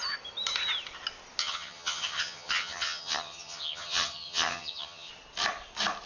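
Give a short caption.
A chef's knife cutting on a wooden cutting board: single, evenly spaced cuts through pickled cucumbers.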